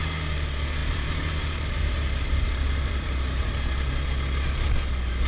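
Quad bike engine idling steadily, with two short knocks, one just after the start and one about four and a half seconds in.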